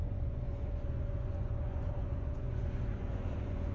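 Steady low mechanical hum with a constant whine above it.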